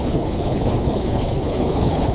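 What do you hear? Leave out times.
Heavy hurricane-driven surf crashing and rushing in a loud, continuous rumble, with wind buffeting the microphone.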